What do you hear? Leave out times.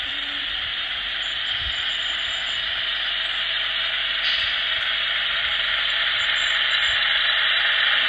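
HO-scale Broadway Limited model of a Baldwin Centipede locomotive running toward the microphone, its steady hissing running noise growing steadily louder as it draws near.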